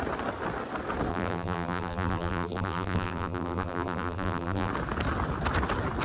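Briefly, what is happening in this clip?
Wind rushing and buffeting over the microphone of a camera held by a moving Mitsubishi Triton pickup, with road noise beneath.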